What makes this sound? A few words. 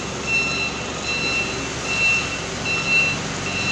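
forklift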